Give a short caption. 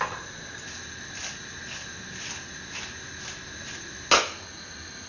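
Kitchen prep sounds: scattered clinks and knocks of metal utensils and dishes.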